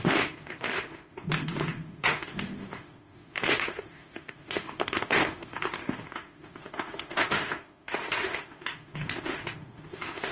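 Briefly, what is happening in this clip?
A folded cotton-silk suit and its plastic wrapping handled and unfolded by hand: irregular rustling and crinkling of cloth and plastic, with occasional soft brushes and knocks.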